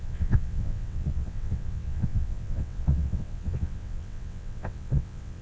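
Low rumble with irregular soft thumps on the camera's microphone as it is carried along, fading away near the end.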